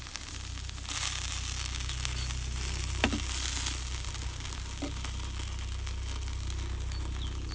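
Steak sizzling on the hot, oil-seasoned steel blade of an old military folding spade. The sizzle swells for a couple of seconds about a second in, with a few small pops, over a steady low rumble.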